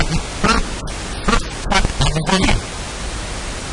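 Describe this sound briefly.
A man speaking into press microphones in short, halting phrases with pauses between, over a steady hiss.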